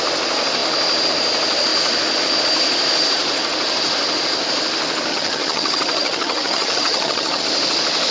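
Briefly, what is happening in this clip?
Bell 206 JetRanger helicopter's Allison 250 turboshaft running up on the ground with its main rotor turning.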